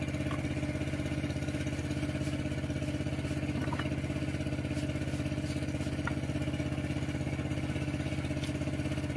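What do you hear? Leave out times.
Small engine running steadily at an even speed.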